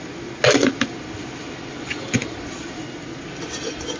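Cookware being handled on a stove: a short clatter of knocks and clicks about half a second to a second in, then one lighter knock a little after two seconds.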